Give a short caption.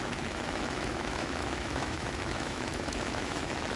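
Heavy rain pouring steadily: a dense, even hiss of drops hitting wet pavement and grass.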